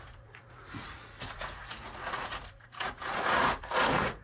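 Rustling and scraping noises in several bursts, louder in the second half, ending with a sharp short rustle.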